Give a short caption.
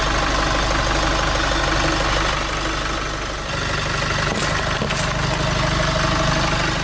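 Pickup truck engine idling and running at a crawl, steady, with its note shifting abruptly a few times.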